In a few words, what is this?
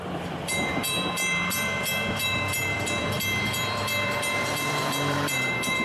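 crossing bell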